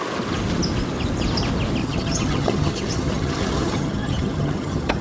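Steady open-air background noise with faint, quick bird chirps, and one sharp knock just before the end, the loudest sound.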